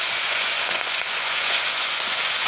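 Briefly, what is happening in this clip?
Small whole puti fish frying hard in hot mustard oil in a metal karai. The oil gives a loud, steady sizzle with scattered pops and crackles.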